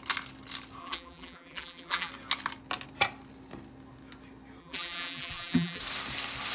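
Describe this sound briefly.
Scattered light clicks and taps.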